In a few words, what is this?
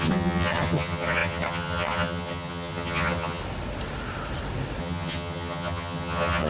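packaging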